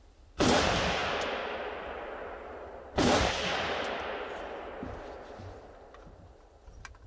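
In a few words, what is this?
rifle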